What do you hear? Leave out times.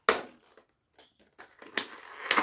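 Doll-box packaging crinkling and crackling as a doll's outfit is pulled free of its box insert.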